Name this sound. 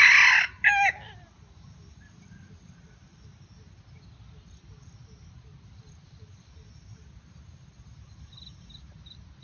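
rooster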